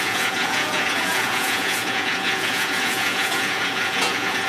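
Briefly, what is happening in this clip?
Wire whisk beating flour into castella cake batter in a stainless steel bowl, in quick repeated strokes against the metal, over a steady mechanical hum and hiss.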